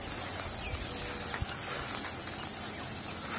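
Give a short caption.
Rural outdoor ambience: a steady high-pitched insect hum, with faint bird chirps scattered through it.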